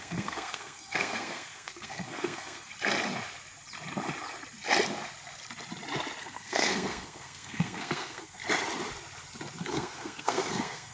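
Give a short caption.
Muddy water pouring and gurgling through a small earth dam in a drainage ditch.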